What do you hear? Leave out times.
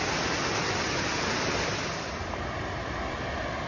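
Steady rush of a cascading mountain waterfall running high.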